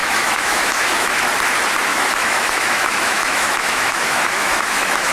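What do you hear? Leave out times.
Large audience applauding.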